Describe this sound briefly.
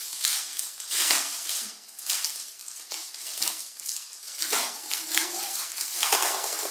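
Crinkling and rustling of a large plastic bag full of wrapped snack packets as it is handled and pulled at by hand, in a string of irregular crackles.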